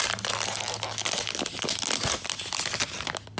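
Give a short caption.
Foil wrapper of a 2020 Topps Update Series trading card pack being torn open and crinkled by hand. The crackling is irregular.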